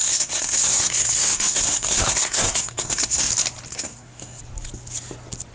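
Trading card pack wrapper torn open and crinkled by hand, loud and crackly for about three and a half seconds, then softer rustles and clicks as the cards are handled.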